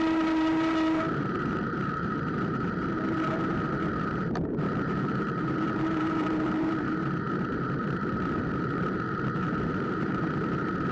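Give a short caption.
Bicycle disc brake squealing under partial braking.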